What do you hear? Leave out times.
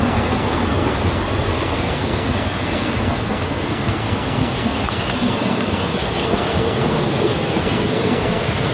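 Alsthom diesel-electric locomotive and its passenger coaches passing close by.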